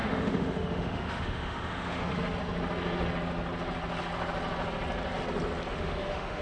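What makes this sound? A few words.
engine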